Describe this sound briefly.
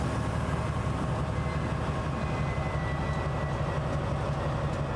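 Freightliner Class 70 diesel locomotive's GE PowerHaul V16 engine working under load as it hauls a container train slowly past, a steady low drone.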